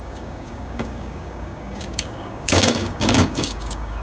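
Metal parts of a Jaguar independent front suspension upper control arm clinking and rattling as they are handled and fitted together by hand. A few light clicks are followed by two louder bursts of clatter about three seconds in.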